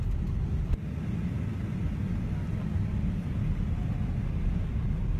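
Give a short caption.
Steady low rumble of a vehicle driving on a dirt road, heard from inside the cabin.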